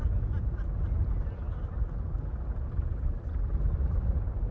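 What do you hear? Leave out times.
Steady low rumble of outdoor background noise, with no sudden bang or crash.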